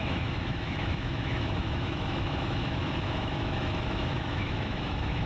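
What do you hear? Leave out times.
Kawasaki KLR dual-sport motorcycle's single-cylinder engine running at road speed, heard from the bike.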